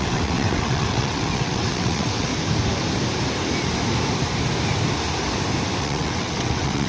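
Sea surf breaking and washing up a sandy beach, a steady rushing noise.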